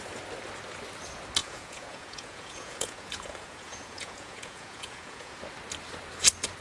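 Close-up eating sounds: chewing and sucking frog meat off small bones by hand, with scattered sharp crunches and lip smacks, the loudest a little before the end, over a steady background hiss.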